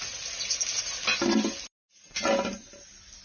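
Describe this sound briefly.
Potato pieces sizzling in hot oil in a kadai while a metal spatula scrapes and clinks against the pan as they are lifted out.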